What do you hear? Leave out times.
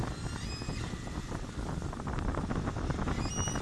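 Doosan wheel loader's diesel engine running hard as the machine pushes and spreads a pile of wood chips, with wind buffeting the microphone.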